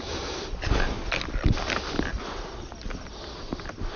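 Footsteps walking through grass, with a few scattered knocks and a dull thump about one and a half seconds in, over faint rustling.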